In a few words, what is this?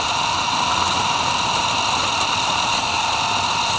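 RC car motor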